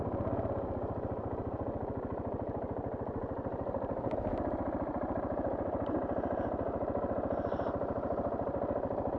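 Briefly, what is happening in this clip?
Dual-sport motorcycle engine running under way on a gravel road.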